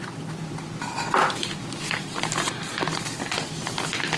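Clear plastic bag crinkling as a folding knife is worked out of it, with one sharp click a little over a second in and scattered small crackles after it.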